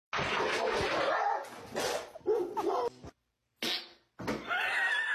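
A dog barking at its own reflection in a mirror, lunging at it. After a short silence, a thin, wavering high-pitched sound follows for about a second near the end.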